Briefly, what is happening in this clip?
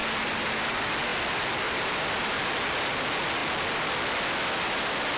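Steady wind noise rushing over the microphone of a camera mounted on a moving Yamaha YZF-R1 sportbike, with a faint engine note showing through now and then.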